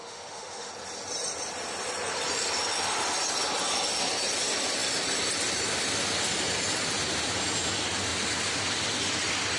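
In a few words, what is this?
freight train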